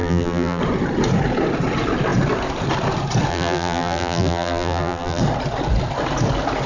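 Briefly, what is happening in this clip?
Torrential rain hitting a car's roof and windshield, heard from inside the cabin, over the steady low drone of the engine and tyres on a wet road, with scattered sharp taps.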